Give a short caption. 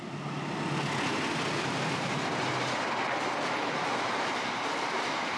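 CC 206 diesel-electric locomotive hauling a passenger express past close by. Its engine drone grows as it approaches.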